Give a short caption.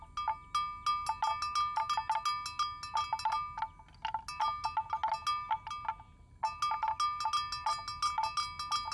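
A metal bell on a water buffalo's neck clanking irregularly as the animal moves, in quick runs of strikes with a few short pauses.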